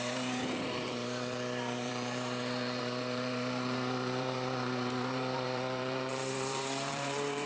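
Portable fire pump's engine running at full revs, a loud steady high-revving drone, driving water through the attack hoses. Its pitch creeps up slightly in the last few seconds, then starts to drop right at the end.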